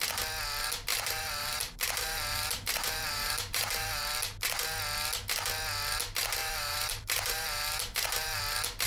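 Camera shutter clicking over and over, about two to three clicks a second, each click followed by a short whirring tone that dips and rises, like a camera firing a burst.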